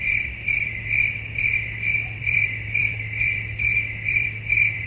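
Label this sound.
insect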